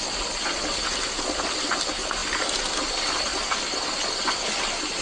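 Insects, crickets or cicadas, chirring faintly and steadily in one high-pitched drone, with a few faint ticks scattered through it.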